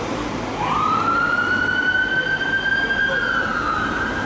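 Emergency vehicle siren sweeping up about a second in, then holding a long high wail over road traffic noise.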